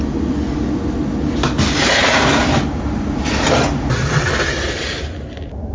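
Dark metal baking pan slid across a kitchen countertop, scraping twice, about one and a half and three and a half seconds in, over a steady low hum.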